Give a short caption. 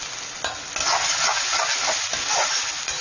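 Onion and ginger-garlic paste sizzling in oil in an aluminium kadai while a perforated steel spatula stirs and scrapes the pan. The sautéing is at the stage of cooking off the raw smell of the paste.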